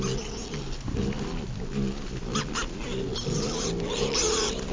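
Wild boar grunting: a run of short, low grunts repeated one after another, as a sow with young piglets forages.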